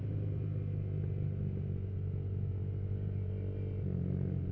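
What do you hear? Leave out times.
Yamaha Vixion R's single-cylinder engine running under way, heard from the rider's seat. Its pitch shifts up and down several times as the speed changes.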